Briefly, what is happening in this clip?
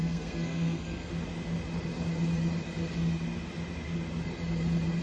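ÖBB Railjet Xpress passenger train running through the station at speed: the steady rumble and wheel-on-rail noise of its passing carriages, with a steady low hum.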